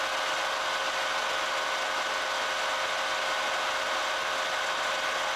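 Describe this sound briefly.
Vertical milling machine running steadily: an even mechanical noise with a constant whine that does not change.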